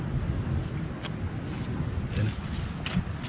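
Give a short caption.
Hands working twine around the bamboo slats of a crab trap: scattered small clicks and rustles of the wood and string over a steady low rumble.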